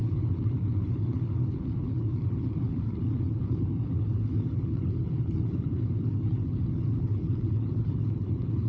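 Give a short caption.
Airliner cabin noise in flight: a steady, loud low rumble of engines and airflow heard from a window seat, with a faint steady high whine above it.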